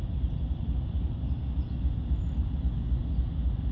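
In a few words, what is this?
train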